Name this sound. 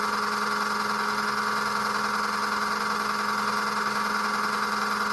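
oil extractor pump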